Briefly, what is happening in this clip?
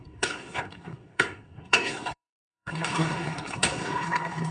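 Chicken curry cooking in a steel kadai: a steady sizzle.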